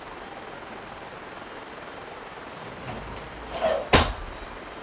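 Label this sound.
barbell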